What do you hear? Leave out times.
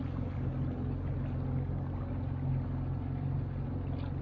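Outboard motor of a small aluminium boat running steadily, a low even hum as the boat moves along.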